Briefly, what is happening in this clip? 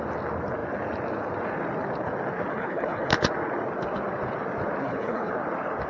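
Model train rolling along the track, heard from a camera riding on a flat wagon in the train: a steady rumble of wheels on rail.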